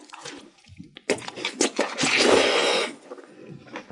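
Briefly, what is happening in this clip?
Close-miked eating of saucy mala xiang guo.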